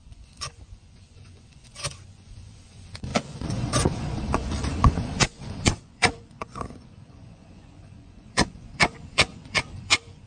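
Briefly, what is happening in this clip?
A meat cleaver chopping on a thick round wooden chopping block as lemongrass and red chillies are cut: sharp knocks, some single and some in quick runs of several strikes.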